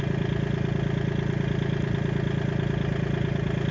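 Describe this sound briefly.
Tractor engine running steadily at an even speed.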